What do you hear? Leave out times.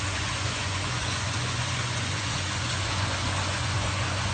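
A steady low machine hum under a constant even hiss like running or splashing water.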